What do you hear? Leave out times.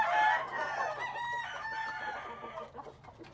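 Gamecocks (roosters) crowing several times.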